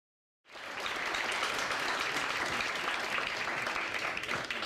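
Audience applauding as a stand-up comedian takes the stage: a dense, steady wash of clapping that starts abruptly just over half a second in and eases off at the very end.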